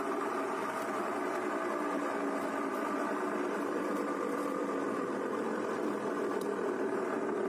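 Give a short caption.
Sharp top-loading washing machine's motor running in spin mode, a loud steady mechanical whirr, started through a manual spin timer wired in place of the faulty control module.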